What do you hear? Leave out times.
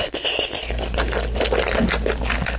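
Close-miked chewing of a mouthful of cream pasta with shrimp.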